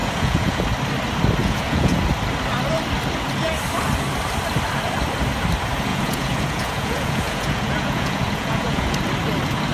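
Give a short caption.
Steady low running of an idling truck engine, with faint voices in the background.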